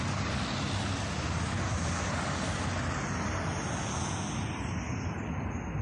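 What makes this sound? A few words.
vehicle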